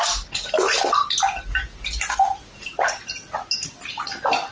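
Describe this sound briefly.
Close-miked eating-table sounds: a scatter of small clicks, taps and wet, slippery noises from hands and dishes handling pounded yam and okra soup.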